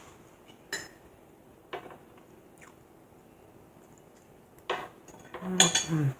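A fork clicking and clinking against a dinner plate several times, with the loudest clatter about five and a half seconds in. A brief vocal sound from the eater comes at the same moment.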